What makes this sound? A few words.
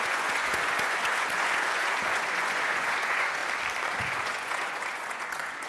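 audience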